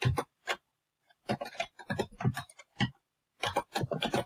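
Computer keyboard keys clicking as an equation is typed: irregular runs of separate keystrokes, with a pause of about a second near the start.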